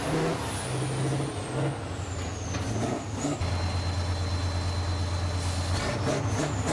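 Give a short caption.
Tatra 6x6 trial truck's diesel engine revving hard under load in mud, with a high whine that rises and falls.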